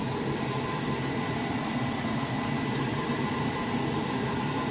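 Power station cooling fan whirring steadily under a 200-watt charging load. It starts to wind down at the very end as the overloaded power station cuts out.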